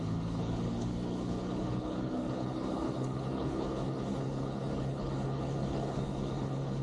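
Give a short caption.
Benelli 502C motorcycle's 500 cc parallel-twin engine under way.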